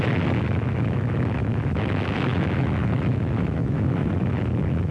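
Atomic bomb airburst: a blast that starts abruptly and carries on as a steady, dense rumble, heaviest in the low end.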